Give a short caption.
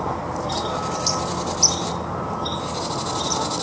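Outdoor nature ambience: small birds calling in short repeated phrases, with insects chirping.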